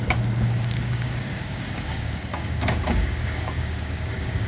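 A steady low hum, with a few faint clicks and taps of handling.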